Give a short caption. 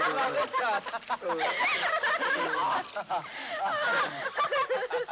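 Excited, high-pitched voices crying out and laughing without a break, pitch swooping up and down.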